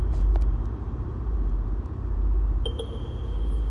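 A loud, steady low rumble, joined by a thin high tone about three seconds in.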